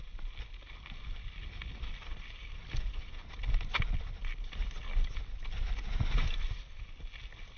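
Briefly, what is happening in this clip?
Mountain bike ridden over rocky singletrack: a continuous rumble of tyres over rock and gravel with wind on the microphone, broken by scattered sharp knocks and rattles from the bike jolting over rocks.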